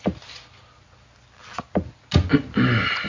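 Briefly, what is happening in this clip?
Foil booster-pack wrapper being torn open and crinkled by hand: a run of sharp crackles and rustles.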